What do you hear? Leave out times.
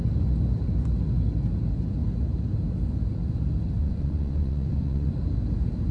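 Steady low rumble inside the cabin of an Airbus A321 airliner during its landing, with a faint high steady whine over it.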